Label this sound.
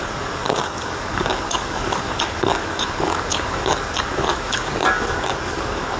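chewing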